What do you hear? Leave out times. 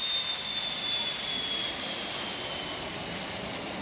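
Jet airliner on final approach to land. Its rear-mounted Pratt & Whitney JT8D turbofans give a steady rushing noise with a high whine that slowly falls in pitch as the aircraft passes, growing a little louder.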